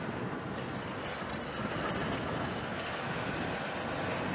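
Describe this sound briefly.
Caterpillar 374F L hydraulic excavator with a C15 ACERT diesel working a brick rubble pile: the engine runs under load amid steady metallic clanking and scraping.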